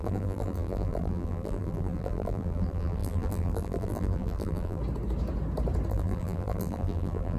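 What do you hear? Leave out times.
Typing on a laptop keyboard: quick, irregular key clicks over a steady low background hum.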